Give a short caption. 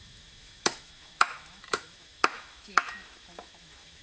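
Knife chopping on a wooden cutting board.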